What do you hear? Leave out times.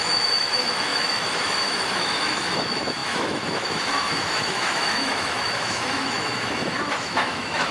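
Freight train of bogie box vans rolling past close by.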